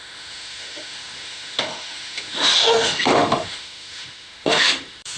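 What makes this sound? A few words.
wok stirring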